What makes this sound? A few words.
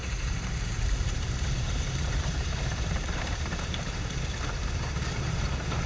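tracked vehicle engine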